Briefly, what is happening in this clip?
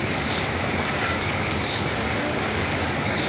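Rain falling steadily.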